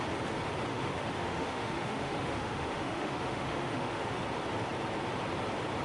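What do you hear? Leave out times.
Diesel semi-truck engines idling steadily.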